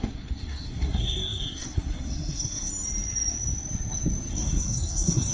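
MMTS electric multiple-unit local train rolling slowly along the platform with a low rumble. A short high squeal comes about a second in, then a long high squeal from about halfway through as it brakes to a halt.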